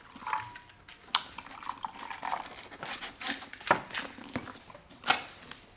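Soft rustling and a few sharp clicks and taps as a hardback book is handled.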